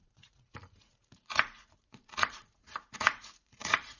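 Knife slicing red onion on a plastic cutting board: about five sharp chops, roughly one a second, each blade stroke cutting through the onion and tapping the board.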